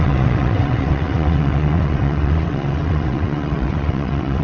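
Steady low outdoor background rumble with no distinct event.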